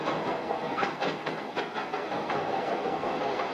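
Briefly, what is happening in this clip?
Electric suburban commuter train running steadily through a tunnel, heard from the cab: continuous rolling noise of wheels on rails with a fast, fine clatter.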